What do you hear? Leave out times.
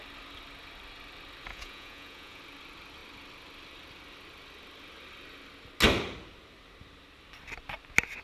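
A 2009 Jeep Patriot's hood being handled: a couple of sharp clicks as it is opened.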